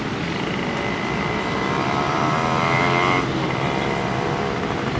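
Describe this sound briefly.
Steady street traffic mixed with a passenger train running away along an elevated track.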